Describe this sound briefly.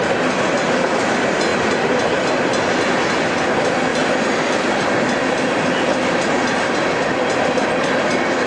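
Covered hopper cars of a freight train rolling past: steady, loud noise of steel wheels running on the rails.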